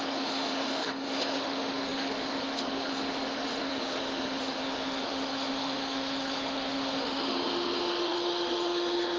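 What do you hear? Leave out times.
Steady whirring hum of an idling SUV engine.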